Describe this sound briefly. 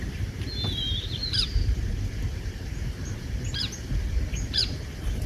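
A flock of small songbirds, mostly bluebirds, giving short, scattered chirps and call notes.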